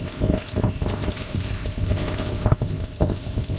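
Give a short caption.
Wind buffeting the microphone of a chest-mounted GoPro on a mountain bike descending a dirt trail at speed, over the rumble of the tyres and the rattle of the bike on bumps.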